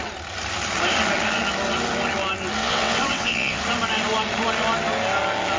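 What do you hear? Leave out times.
Several full-size pickup trucks' engines revving hard and unevenly, their pitch climbing and dropping again and again as they push against each other.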